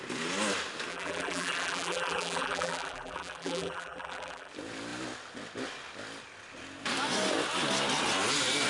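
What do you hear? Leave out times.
Hard enduro dirt bike engines revving, the throttle worked up and down so the pitch wavers quickly.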